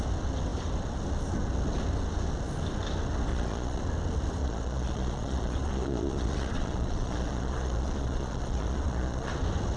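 Steady low rumble of background room noise, with a faint brief sound about six seconds in.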